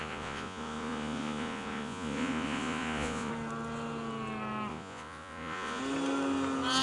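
Arctic Cat M8000 snowmobile's 800 cc two-stroke twin running under throttle in powder, the note steady, then falling as the throttle is let off about four and a half seconds in, revving back up a second later and easing off again near the end.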